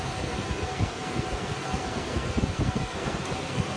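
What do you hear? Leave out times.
KC-135 cockpit noise: the jet engines running with a steady whine of a few held tones over a constant hum.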